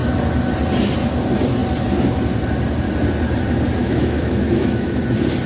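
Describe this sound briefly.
A passenger train passes slowly alongside the platform.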